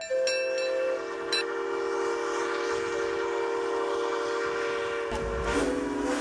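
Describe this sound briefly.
A string of train horn and whistle blasts. A locomotive air horn sounds several blasts over a low engine rumble while a crossing bell clangs steadily.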